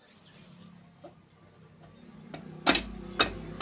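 Three sharp metallic knocks in the second half as a 100 cc Hero Honda engine's crankshaft is pushed and seated into its bearing in the crankcase. A bird chirps faintly before them.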